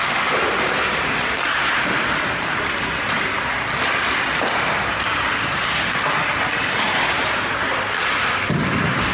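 Hockey pucks being shot during warm-up, hitting a goalie's pads, stick and the boards: about half a dozen sharp cracks and thuds spaced a second or more apart, the loudest about one and a half seconds in and near the end, over the steady hum of an ice rink.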